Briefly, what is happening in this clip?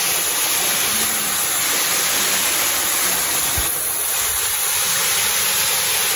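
Water spilling over a low concrete weir, a steady rushing.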